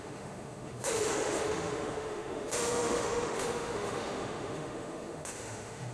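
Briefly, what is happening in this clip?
Badminton rackets striking a shuttlecock during a doubles rally: sharp, irregular cracks that echo in the hall.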